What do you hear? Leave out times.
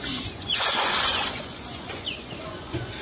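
Small birds chirping in short calls, repeated in little groups of two to four.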